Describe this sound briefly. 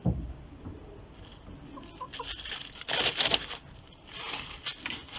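Domestic hens scratching and pecking through dry leaf litter, making irregular short rustles of crisp leaves, with soft clucking.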